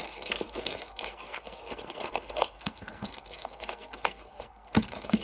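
Tape-wrapped mail packet crinkling and rustling as it is handled and worked open by hand, with irregular crackles and a few sharp clicks.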